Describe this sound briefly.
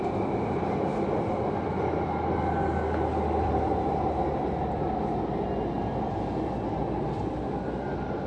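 Panama Metro Line 2 train running along an elevated track, heard from inside the passenger car: a steady rumble and hiss of wheels and motors.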